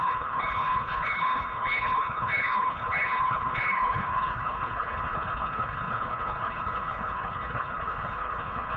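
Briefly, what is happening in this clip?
Model diesel locomotive's sound system.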